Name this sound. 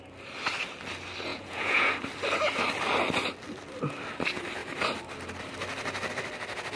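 plastic bag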